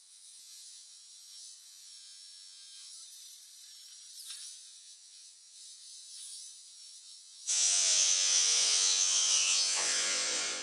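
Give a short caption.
A drill bores through a steel plate: its motor runs in two spells, with sharp bites as the bit cuts.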